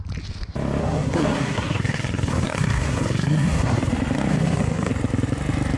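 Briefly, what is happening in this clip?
Snowbike engine, a dirt bike fitted with a snow track kit, revving hard as it ploughs through deep powder.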